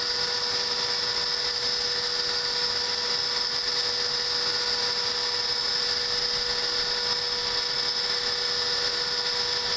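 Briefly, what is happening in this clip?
CNC router spindle running steadily with a high whine, machining counterbores for machine screws in an 8 mm metal plate.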